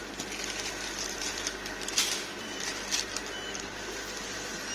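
Plastic ice-cream wrappers crinkling in short bursts as packets are rummaged through and picked out of a shop chest freezer, over a steady background hum.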